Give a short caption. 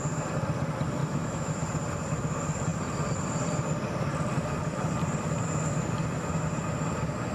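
Motorcycle riding steadily at night: a continuous engine drone mixed with wind and road rumble, picked up by a phone microphone covered with a handkerchief. A thin high whine swells and fades over the top throughout.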